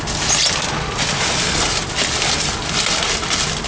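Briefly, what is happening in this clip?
Plastic bubble wrap rustling and crinkling as it is handled and pulled open, with a few light ticks.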